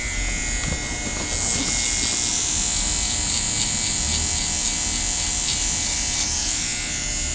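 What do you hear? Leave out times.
Corded electric hair trimmer running with a steady, even buzz as it cuts hair along the neckline and around the ear.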